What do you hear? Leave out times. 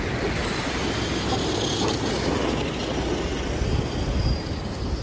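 Tamiya Konghead RC monster truck driving over rough ground: a steady rushing rumble of its tyres and running gear.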